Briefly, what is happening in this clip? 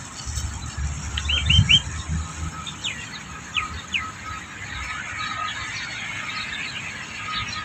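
Birds chirping outdoors.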